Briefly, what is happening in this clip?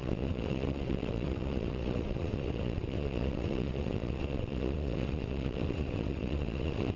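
Wind rushing and buffeting over the camera at road speed, with the steady drone of a Yamaha motorcycle's engine underneath as it cruises at an even pace.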